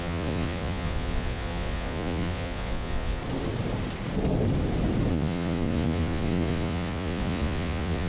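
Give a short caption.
Steady rain falling onto a wet surface: a dense, even hiss of many drops.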